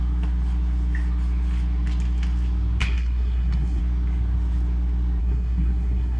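A steady low electrical hum made of several pitches at once, with faint clicks of a small spoon against a plastic cutting board while pepper is spread over a raw fish fillet. One sharper click comes about two and a half seconds in.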